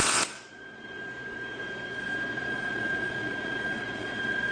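MIG welder arc crackling as a nut is welded onto a snapped-off screw, cutting off about half a second in. After it a steady high whine and a low hum carry on.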